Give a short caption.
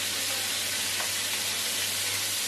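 Hot oil sizzling steadily in a wok as flour-coated corn pieces deep-fry, over a steady low hum. One brief knock late on.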